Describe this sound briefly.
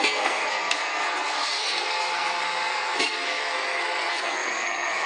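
Steady workshop machine noise from a deep drawing press forming fire extinguisher cylinders.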